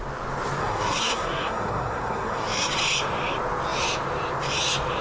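Barn owls screeching: about five short, hissing high-pitched calls, some in close pairs, over a steady low background hum.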